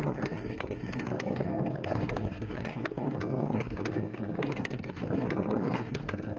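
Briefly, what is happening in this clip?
Ice skate blades scraping and cutting across rough natural lake ice in repeated strokes, with many sharp clicks and crackles from the blades on the scratched surface.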